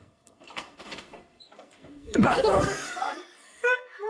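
Soft clicks and knocks of a door being handled for about two seconds, then a loud burst of laughter.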